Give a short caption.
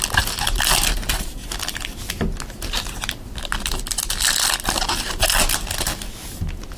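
Crinkly foil wrapper of a basketball trading-card pack being torn open and crumpled by hand: irregular crackling and tearing, with scattered sharper crinkles.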